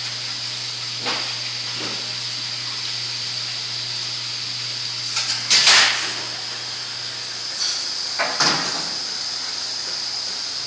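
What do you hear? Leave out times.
Steady machine hum with a thin high whine, broken by several sharp knocks and bumps.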